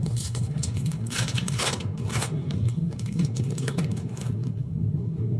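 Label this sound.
card pack wrapper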